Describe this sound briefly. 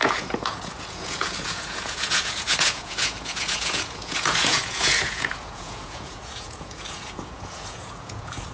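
Hands rubbing spice seasoning into raw chicken thighs on a plate.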